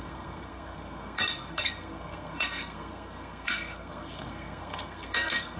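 Forks clinking against dinner plates as food is picked up: about eight sharp, irregularly spaced clinks, each with a short ring.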